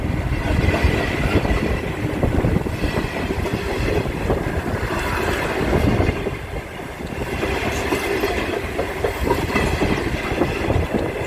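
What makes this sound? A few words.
passenger train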